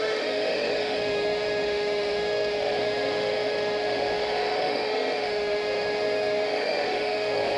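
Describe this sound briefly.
Milwaukee Fuel cordless hammer drill running in hammer mode on speed two, boring a half-inch hole into a concrete block with a masonry bit.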